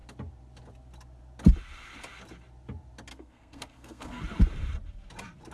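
A car that will not start in deep cold being cranked with the key: two sharp clunks about one and a half and four and a half seconds in, each with a brief whirr from the starter, and the engine does not catch. Small clicks sound between the attempts.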